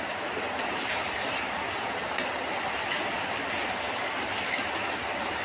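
Metal spatula stirring and scraping vegetables in a steel kadai, with a few sharp clicks where it strikes the pan, the loudest about two seconds in, over a steady hiss.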